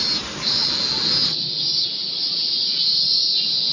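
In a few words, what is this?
insects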